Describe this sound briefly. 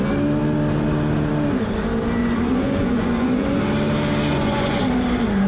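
Red Nissan Silvia S15 drift car's engine revving hard while drifting through a corner.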